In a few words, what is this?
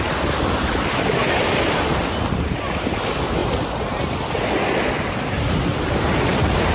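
ocean waves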